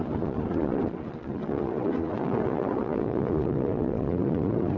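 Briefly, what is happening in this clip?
Wind buffeting the microphone.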